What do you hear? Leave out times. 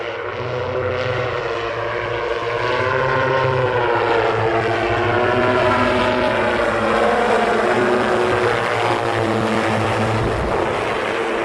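Propellers and brushless electric motors of the eight-rotor Jetson One personal air vehicle whirring in flight.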